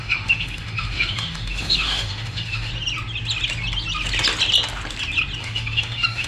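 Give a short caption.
A flock of birds chirping in a dense, continuous chorus over a steady low hum.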